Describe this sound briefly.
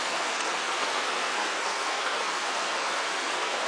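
Shallow, stony river rushing steadily over rocks and a low stone weir.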